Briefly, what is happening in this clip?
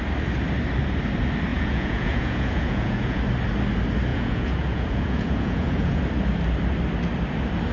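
Steady rumble of road traffic from an elevated highway, an even wash of noise with no single vehicle standing out.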